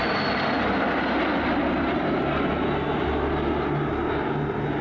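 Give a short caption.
Fouga Magister jet trainers flying past in formation, their twin Turbomeca Marboré turbojets making a loud steady jet roar.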